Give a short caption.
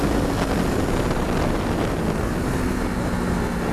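KTM Duke 250's single-cylinder engine, exhaust open with the dB killer removed, accelerating hard through the gears: the note climbs and drops back at each upshift.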